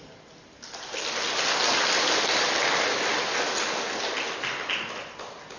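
Audience applauding, swelling about a second in and dying away near the end.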